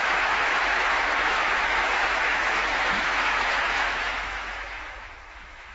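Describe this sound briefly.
Large audience applauding.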